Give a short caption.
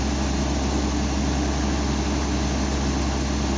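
Crawler-mounted rock drill rig running, a loud steady mechanical din.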